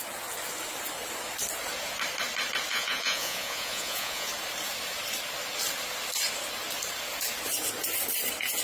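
A quick run of about seven sharp clicks, then scattered clicks and short scrapes, as a knife cuts and scrapes cooked food onto bread on a wooden board.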